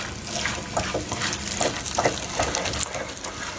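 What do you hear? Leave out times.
Cicada nymphs frying in oil with garlic fish sauce, sizzling steadily, while chopsticks stir them and click irregularly against the pan's mesh lining.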